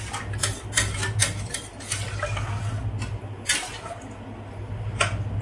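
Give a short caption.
Metal spoon stirring liquid in an aluminium pressure cooker, clinking and scraping against the pot's sides and bottom.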